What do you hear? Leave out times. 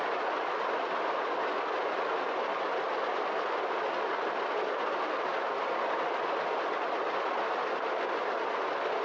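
Small waterfall pouring steadily over rock into a pool: an even, unbroken rush of falling water.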